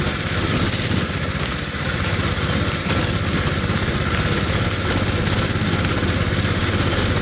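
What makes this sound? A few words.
mini bike engine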